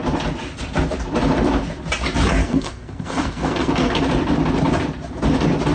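Cardboard Funko Pop box and its plastic tray rustling and scraping as a tightly wedged figure is tugged and shaken loose; the tray sits so tight it seems held by air pressure.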